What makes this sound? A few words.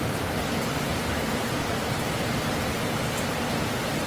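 rain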